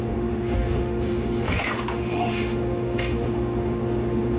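Butternut squash halves being set and pressed into a glass baking dish with a little water in it: a soft watery slosh and one knock against the glass about two seconds in. A steady low hum runs underneath.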